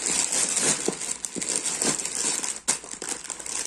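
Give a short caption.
A plastic bag of cardboard jigsaw puzzle pieces crinkling as it is handled, with loose pieces rustling and clicking as they are poured into a cardboard box tray.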